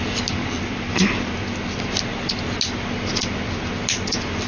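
A series of small, sharp plastic clicks and crinkles, about eight, spaced irregularly: fingers picking at the plastic film wrapped on a rechargeable headlamp battery to peel it off.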